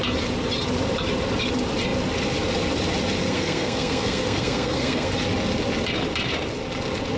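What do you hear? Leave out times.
Chopped ingredients frying in a black iron wok over a gas flame, a steady sizzle with the irregular scrape and clicks of a metal ladle stirring them.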